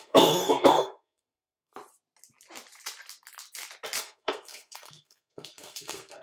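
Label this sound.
cough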